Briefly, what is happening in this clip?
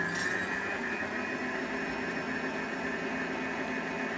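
Electric stand mixer running steadily, its wire whisk beating margarine in a stainless steel bowl: an even motor whine with a churning undertone.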